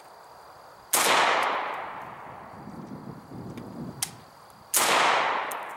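Two shots from an I.O. Hellpup AK-47 pistol in 7.62x39 (Wolf 124-grain ammo), about four seconds apart, each followed by a long fading echo. The gun is malfunctioning: the bolt carrier doesn't come far enough back to cycle, so it fails to feed the next round.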